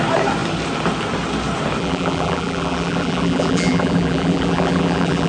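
Commercial gas wok burner running at full flame under a wok of boiling deep-frying oil: a loud, steady rumble with the oil bubbling hard. A single light metal clink comes near four seconds in.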